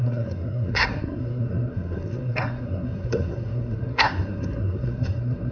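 Sun conure giving three short, harsh chirps about a second and a half apart, over a low steady hum.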